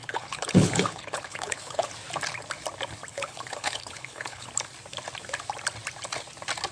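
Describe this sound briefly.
Plastic spoon stirring runny egg-custard tart filling in a plastic bowl: quick sloshing with rapid clicks of the spoon against the bowl.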